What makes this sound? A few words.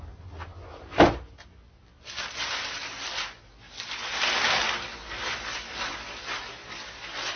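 plastic sheet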